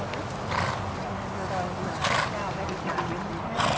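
Lipizzaner horse trotting under a rider on sand arena footing. Three short rushing bursts come about a second and a half apart.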